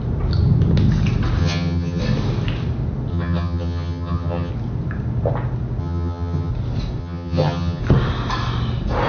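Close-miked mouth sounds of eating: soft wet clicks of chewing and swallowing. In the second half come sips from an insulated water bottle's spout lid, followed by a couple of breathy rushes.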